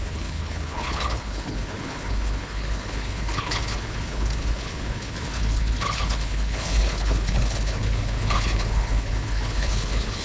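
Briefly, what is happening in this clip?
Christ Cadis rollover car wash in its polish stage: a steady hiss of liquid spraying onto the car over the gantry's running machinery.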